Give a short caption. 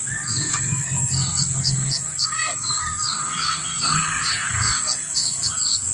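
Birds chirping in an open field.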